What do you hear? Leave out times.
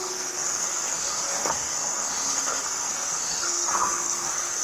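Steady, high-pitched drone of forest insects, with a few scattered rustles and knocks in dry leaf litter.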